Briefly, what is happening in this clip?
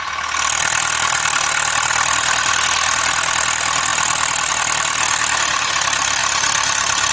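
Ursus C-360 tractor's four-cylinder diesel engine running steadily while the tractor pulls a trailer loaded with firewood.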